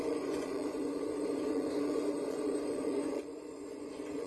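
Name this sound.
RC excavator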